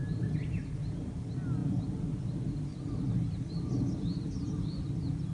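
Small birds chirping over a steady low rumble of outdoor ambience: a few rising chirps about half a second in, then a cluster of brief high chirps in the middle.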